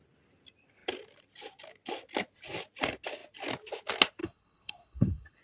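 Scissors snipping through the paper edge of a homemade paper blind bag: a run of quick short cuts, about four a second, for a few seconds. A soft low thump follows near the end.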